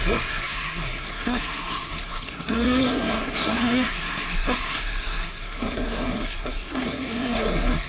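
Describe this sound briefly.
KTM dirt bike engine being ridden hard, revving up and dropping back again and again as the throttle is opened and chopped. A few sharp knocks from bumps come through.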